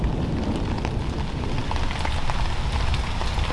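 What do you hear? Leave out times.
Rain falling steadily, a dense even patter of drops.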